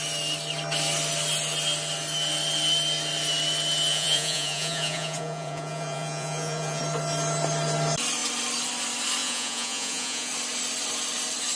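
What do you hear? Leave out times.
Handheld circular saw cutting through a thick red hardwood slab, running with a steady whine.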